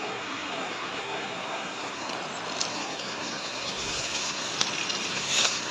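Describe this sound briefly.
Steady rushing of a mountain river flowing over stones.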